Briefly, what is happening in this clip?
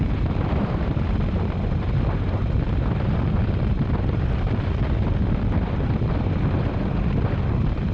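Motorcycle on the move: a steady, loud rush of wind and engine rumble, heaviest in the low end, with no let-up.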